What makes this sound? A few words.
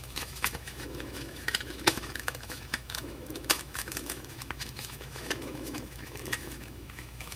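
hand sanding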